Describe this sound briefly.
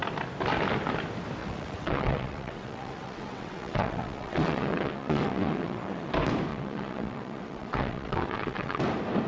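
Aerial fireworks display.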